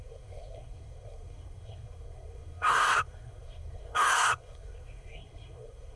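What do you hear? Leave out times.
Barn owls giving six short, harsh hissing calls inside a nest box.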